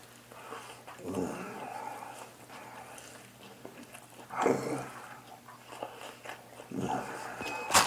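A man eating noisily, biting into fried food and chewing, in a few short bouts of mouth noise.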